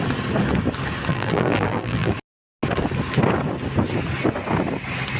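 Wind buffeting the microphone over the steady drone of a loaded cargo truck's engine and tyres at road speed, heard from just behind the truck. The sound cuts out completely for a moment about halfway through.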